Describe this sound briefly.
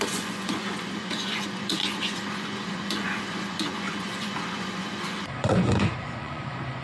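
Liver curry simmering and sizzling in a nonstick wok, with a spatula stirring through it and a steady low hum underneath.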